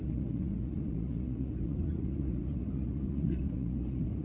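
Steady low rumble of a jet airliner in flight, heard inside the passenger cabin: engine and airflow noise.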